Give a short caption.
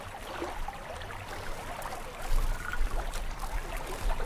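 Running water of a small stream, trickling and gurgling.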